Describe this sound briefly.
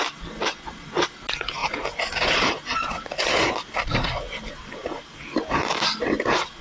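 Close-miked crunching and chewing of powdery crushed ice coated in matcha powder.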